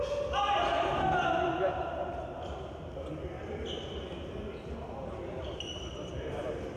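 Basketball game sounds in a gym: men's voices calling out loudly for about two seconds near the start, with a ball bouncing and brief high sneaker squeaks on the court floor.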